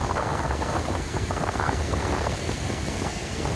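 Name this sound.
wind and surf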